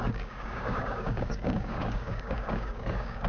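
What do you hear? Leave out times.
Mountain bike being ridden over rough ground: wind rumbles on the microphone, with a steady run of knocks and rattles from the bike.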